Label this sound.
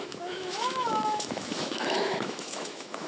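voice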